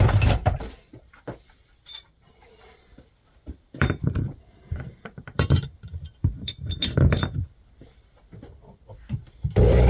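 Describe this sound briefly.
Metal bolts and threaded rods clattering and clinking as hands rummage through a wooden box of hardware, in several bursts with pauses between.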